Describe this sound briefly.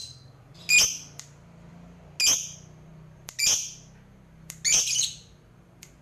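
Lovebird calling: sharp single chirps.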